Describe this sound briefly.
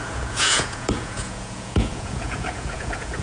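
A stylus tapping on a tablet's glass screen, about six sharp, separate taps spaced irregularly.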